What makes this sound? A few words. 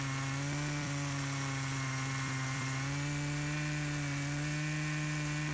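chainsaw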